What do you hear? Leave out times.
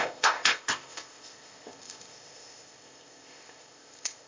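Kitchen prep: a chef's knife knocking sharply on a plastic cutting board several times as a tomato is cut.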